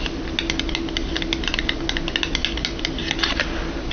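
Long acrylic fingernails tapping on a paper ticket stub: a run of light, quick, irregular clicks, several a second, over a faint steady hum.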